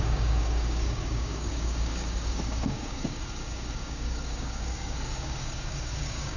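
Low steady rumble with a faint hiss, with two light clicks a bit over two and a half seconds in, about half a second apart.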